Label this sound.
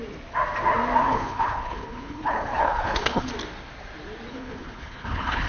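pigeon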